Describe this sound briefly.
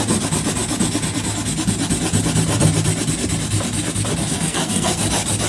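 Willow charcoal stick scratching across cartridge paper in quick back-and-forth strokes, laying down a solid layer over the whole page.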